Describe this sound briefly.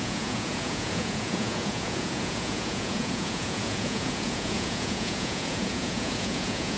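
Loud, steady rushing of a large waterfall with a heavy flow of water.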